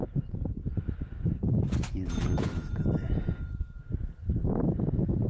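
A bright metallic ding, struck a few times about two seconds in, its ringing tone lingering for about two seconds. Under it, wind buffets the microphone with rumbling and handling rustle.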